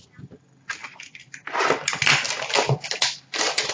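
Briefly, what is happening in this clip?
A cardboard trading-card box and its packs being torn open by hand: irregular bursts of tearing and crinkling, with rustles of cards being handled.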